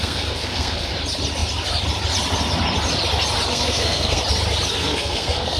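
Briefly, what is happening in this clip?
A large flock of birds chattering together, a dense continuous din of many overlapping chirps: the flock gathering in the bamboo to roost for the evening.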